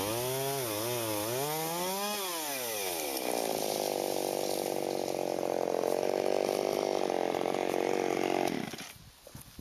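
Chainsaw with a blunt chain, revved up and down several times, then held at full throttle for about five seconds as it cuts a branch, shutting off suddenly about eight and a half seconds in. Faint crackling follows.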